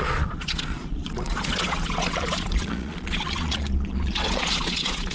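Water sloshing and splashing around a kayak, with scattered light clicks and knocks of gear against the hull.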